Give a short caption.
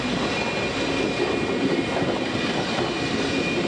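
Passenger cars of an excursion train rolling past on the rails: a steady loud rumble and clatter of wheels on track, with a thin high wheel squeal at times.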